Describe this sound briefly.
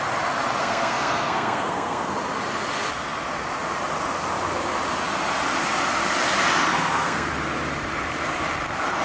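Street traffic.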